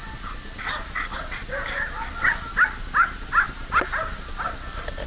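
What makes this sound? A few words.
dogs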